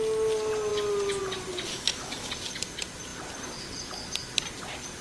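A long, dog-like howl held on one steady pitch, sagging slightly as it fades out about two seconds in. A few faint ticks follow.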